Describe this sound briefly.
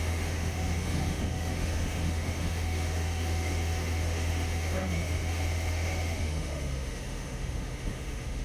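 Diesel engine of a JCB JS215LC tracked excavator running steadily, a continuous heavy hum.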